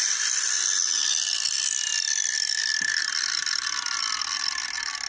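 Makita DGA504Z cordless angle grinder with a grinding disc spinning down off the steel plate after the trigger is released: a whine that falls steadily in pitch and slowly fades.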